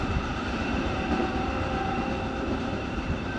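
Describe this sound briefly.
Container freight train rolling past on steel rails, the wagons' wheels knocking now and then over rail joints, the sound fading steadily as the train pulls away.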